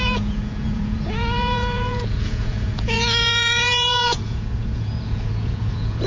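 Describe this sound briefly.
Tortoiseshell cat meowing loudly and repeatedly.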